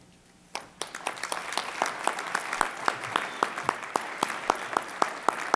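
Audience applause starting about half a second in, with one pair of hands close to the microphone clapping loudly at about four claps a second over the crowd's clapping.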